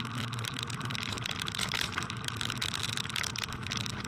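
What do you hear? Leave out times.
A bicycle rolling over packed snow, picked up through a loosely fixed bike-mounted camera: a steady rolling drone.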